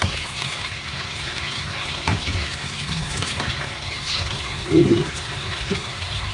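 Marinated chicken pieces deep-frying in hot oil in a kadhai: a steady crackling sizzle of bubbling oil, with a few sharper ticks as a wire skimmer turns the pieces.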